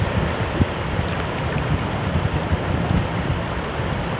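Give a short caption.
Shallow incoming tide rippling over sand flats, a steady wash of water and wind.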